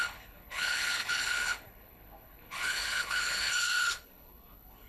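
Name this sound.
gear motor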